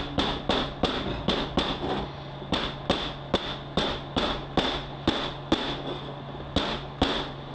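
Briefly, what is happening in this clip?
Hammer blows on a bushing driver, driving a tight bushing into a 6L80E transmission hub.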